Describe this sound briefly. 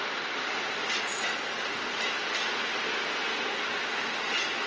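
JR Central KiHa 85 series diesel multiple unit running past on the tracks.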